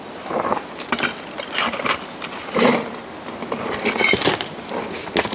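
Hands scraping through loose dry dirt and shifting small rocks, with short scrapes and stone-on-stone clinks at irregular intervals.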